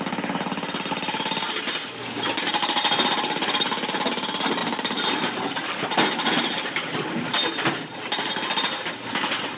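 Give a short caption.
SANY crawler excavator working blasted rock: the steel bucket scrapes and crunches through stones with a continuous rapid rattle and clatter of rock on steel. A steady low engine hum runs beneath.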